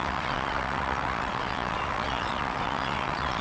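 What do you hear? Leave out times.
Steady outdoor background noise, a low rumbling hiss, with faint short high chirps scattered through it.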